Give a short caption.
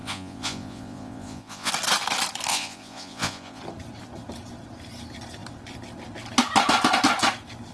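Eggs cracked against the rim of a frying pan.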